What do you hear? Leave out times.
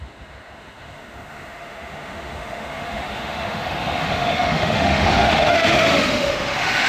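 Passenger train hauled by an EU07A electric locomotive running through the station.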